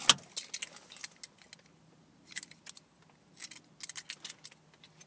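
A car ignition key, a Vauxhall flip key, is turned back and pulled from the ignition with one sharp click. The key and its fob then rattle and click in the hand in short scattered bursts.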